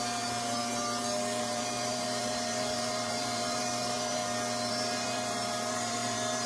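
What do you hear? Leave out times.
DeWalt thickness planer running, surfacing a maple board, a steady machine whine over cutting noise.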